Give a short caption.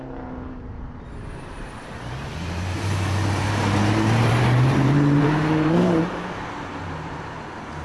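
BMW E92 coupés accelerating hard in several clips one after another: the engine note climbs with the revs and drops at each gear change or lift-off.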